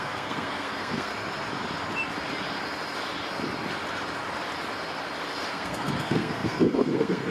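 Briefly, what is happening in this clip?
Steady drone of construction machinery running.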